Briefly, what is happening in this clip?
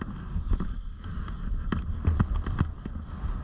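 Wind rumbling on the camera microphone while a snowboard rides over snow, its base and edges scraping and chattering continuously.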